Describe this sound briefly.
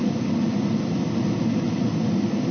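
Chicken strips and beef steaks sizzling on a hot griddle pan as tongs turn them, under a steady hum.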